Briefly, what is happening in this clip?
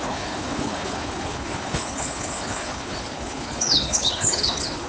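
A 115-series electric train approaching slowly gives a steady running noise.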